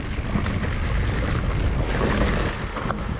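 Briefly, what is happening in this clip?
Electric mountain bike riding down an enduro trail: tyres rolling over dirt and roots, with the bike clattering and knocking over the bumps.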